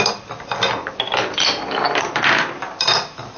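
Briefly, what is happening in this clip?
Marbles rolling through the grooved beech-wood channels of a cuboro marble run, dropping through shafts and clacking against the wooden blocks and each other. A few single clicks come first.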